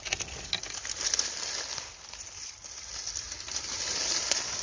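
Leaves and twigs rustling and crackling close to the microphone as the camera is pushed through dense bushes, an irregular crinkly rustle made of many small clicks.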